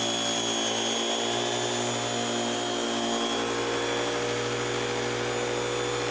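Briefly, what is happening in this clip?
Eureka Express canister vacuum running, its powerhead brushroll agitating carpet: a steady motor hum and whine whose pitch shifts slightly now and then as the nozzle moves.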